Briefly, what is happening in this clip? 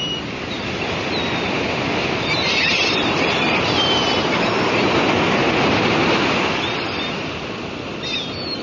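Nature soundscape.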